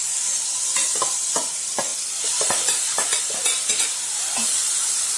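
Onion, tomato and green chilli sizzling in oil in a kadai, with scattered clicks and scrapes of a spoon as mashed potato is scraped from a steel bowl into the pan. The sound drops out briefly near the end.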